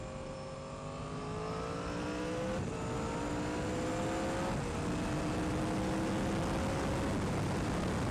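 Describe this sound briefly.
2016 Yamaha R1's crossplane inline-four, fitted with a cheap aftermarket slip-on exhaust, accelerating hard.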